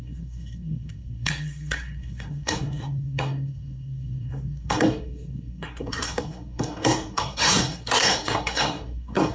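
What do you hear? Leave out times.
Cordless drill driving long screws into a motorcycle's seat mount.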